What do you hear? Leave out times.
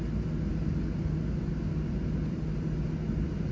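Steady cabin drone of a Boeing 737-700 airliner on the ground during pushback: a constant low rumble with a steady hum that does not rise or fall.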